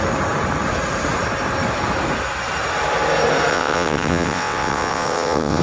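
Volvo wheel loader's diesel engine running with a steady low rumble as the machine drives past carrying a heavy load.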